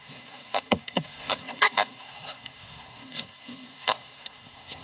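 Fisher F75 metal detector giving short, irregular beeps and chirps as its search coil is swept over grass, with a couple of knocks about a second in; most of the beeps bunch up between one and two seconds in, with one more near the end.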